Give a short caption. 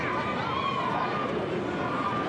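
Rugby crowd with many voices shouting and calling out at once, the calls overlapping over a steady stadium hubbub.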